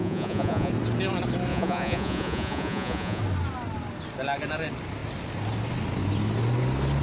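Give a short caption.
Steady roadside traffic noise.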